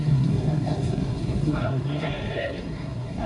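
Busy market ambience: voices talking over a steady low rumble.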